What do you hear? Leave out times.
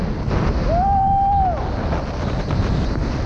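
Wind rushing over an action camera's microphone and skis running through snow during a fast ski descent, a steady rough noise.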